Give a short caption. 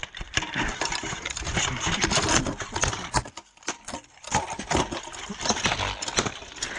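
Sword-and-shield sparring: a rapid, irregular run of knocks, clatter and scraping from blades, shields and armour, with rumbling rubbing close to the fighter-worn microphone.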